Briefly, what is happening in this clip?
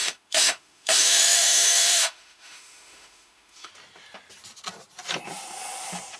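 Cordless drill drilling the handle hole through a cabinet door from the back side, so the hole does not tear out. It gives two short blips.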